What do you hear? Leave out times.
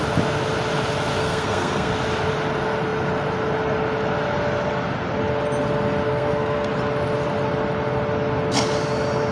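Steady machinery hum of an industrial site, an even drone with two held mid-pitched tones.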